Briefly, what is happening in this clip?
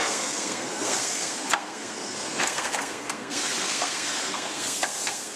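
Steel mill machinery with steel bar bundles on a roller conveyor: a constant high hiss under frequent, irregular metallic clanks and knocks.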